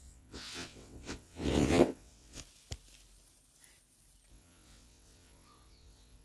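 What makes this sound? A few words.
fishing rod handling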